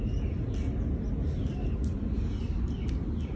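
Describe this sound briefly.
Small birds chirping in the background, many short high calls scattered throughout, over a steady low hum.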